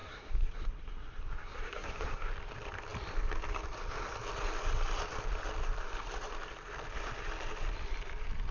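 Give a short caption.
Wind buffeting the microphone on a moving gravel bike, over the hiss of its tyres rolling on a gravel road.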